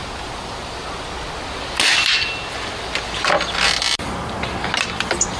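Spring-piston air rifle firing once about two seconds in: a sharp crack with a brief ringing twang. Mechanical clicks and clatter of the rifle being handled follow, then sharp metallic clicks near the end as a break-barrel springer is broken open for cocking.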